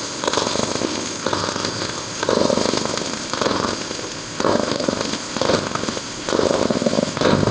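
Domestic cat purring close to the microphone in rhythmic spells about once a second as it breathes in and out, a little louder near the end.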